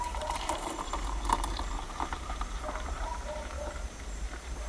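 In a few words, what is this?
pouring water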